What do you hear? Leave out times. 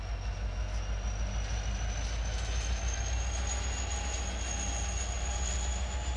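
Union Pacific freight train passing on a curve, led by four diesel-electric locomotives (EMD SD70AH and GE ES44AC/AC44CW): a steady deep engine rumble that swells as the units go by.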